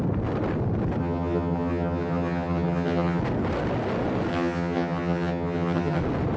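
Loud, steady wind noise buffeting the microphone of a motorcycle riding at speed, with the bike's engine running under it.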